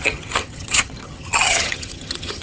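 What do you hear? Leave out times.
Crisp crunching bites and chewing of deep-fried Korean corn dogs with breadcrumb and potato-cube coatings: many irregular sharp crunches mixed with softer chewing.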